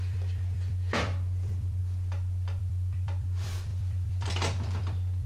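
A sheet of photo paper being handled and slid into the top feed slot of an Epson inkjet printer: a sharp tap about half a second in, then a few faint rustles and slides. A steady low hum runs underneath.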